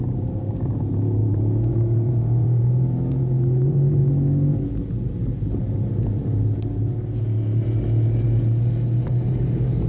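Car engine running hard on a track lap: its note climbs slowly, drops about four and a half seconds in, then climbs again.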